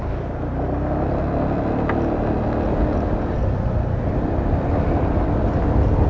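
Motorcycle riding along at a steady pace on a wet road, its engine running low under steady wind and tyre noise.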